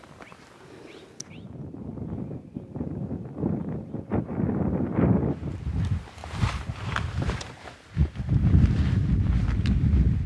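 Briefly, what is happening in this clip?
Boots stepping and scuffing on rock and dry brush during a climb, with scattered sharp clicks, and long stretches of low rushing noise.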